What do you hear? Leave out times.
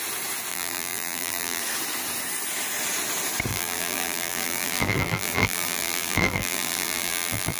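Oxy-fuel cutting torches on a gantry CNC flame cutting machine hissing steadily as they cut through steel plate.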